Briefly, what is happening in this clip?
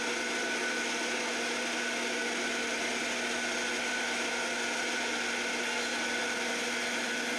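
A vehicle running steadily at speed: a loud, even rushing noise over a steady hum.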